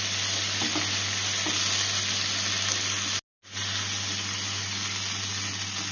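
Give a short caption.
Onions, tomatoes, ginger and green chillies frying in hot ghee and oil in a non-stick kadai, stirred with a silicone spatula.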